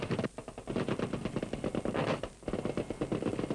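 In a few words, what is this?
machine gun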